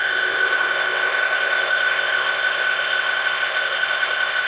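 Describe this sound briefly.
Cordless drill boring into timber in three long runs. The first two carry a steady high whine from the motor.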